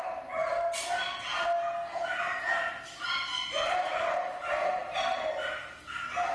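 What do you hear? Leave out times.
Many dogs barking and yipping at once, a dense, unbroken chorus: a kennel of dogs excited at feeding time, each wanting to be fed first.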